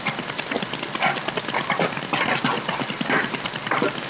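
Skateboard and sneakers knocking and scuffing on concrete as the rider shifts his feet on and around the board: an irregular series of light taps and clicks, the sharpest a little past three seconds in.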